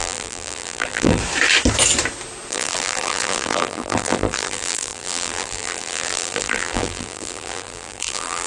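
Handling noises: clicks, knocks and a power cord shifting on a table top. About eight seconds in, a switch clicks and the GJ8018 portable hot air gun's fan starts, its whine rising quickly and then holding steady as a pretty quiet hum.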